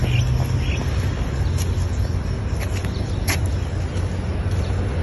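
Outdoor ambience: a steady low rumble with a few short high-pitched chirps, about one and a half and three and a half seconds in.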